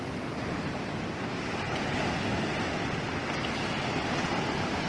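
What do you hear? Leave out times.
Small surf waves breaking and washing up over a sandy beach.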